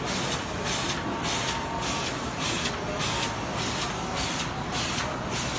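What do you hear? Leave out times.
Automatic vertical film laminating machine running.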